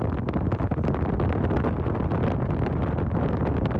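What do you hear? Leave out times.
Car moving at highway speed: a steady drone of engine and road noise inside the cabin.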